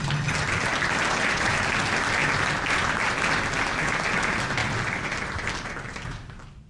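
Audience applauding, steady at first and dying away near the end.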